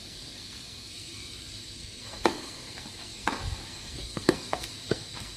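Tennis ball strikes and footsteps on an artificial grass court: a handful of sharp, irregular knocks in the second half, the loudest about two and a half and four and a half seconds in. A steady high-pitched hum runs underneath.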